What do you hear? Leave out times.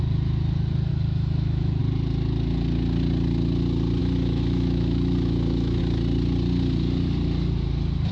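440cc DuroMax single-cylinder gas engine of a converted EZGO golf cart running under way.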